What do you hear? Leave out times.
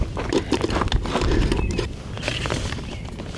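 Rummaging through camp gear: scattered crunches, clicks and knocks of things being handled and moved about.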